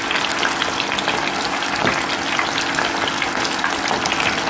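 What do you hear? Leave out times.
Breadcrumb-coated marinated prawns deep-frying in hot refined oil in a kadai: a steady, dense crackle of popping oil with a few sharper pops as more pieces go in.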